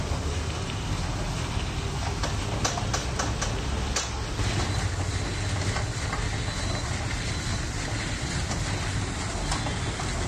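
A steady low mechanical rumble, with a few sharp clicks about two and a half to four seconds in.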